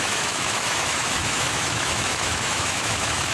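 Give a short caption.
Heavy wind-driven rain falling steadily on a tent's rain fly, heard from inside the tent as a dense, even hiss.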